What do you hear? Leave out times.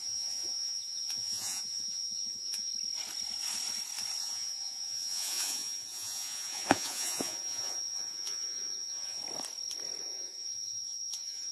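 Insects trilling steadily on one high note.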